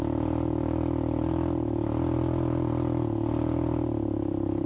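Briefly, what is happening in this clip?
ATV engine running at a steady pitch under way, its revs barely changing.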